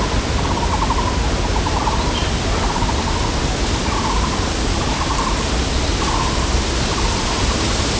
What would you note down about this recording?
Afternoon in the mountains, Rode NT4+Zoom H4n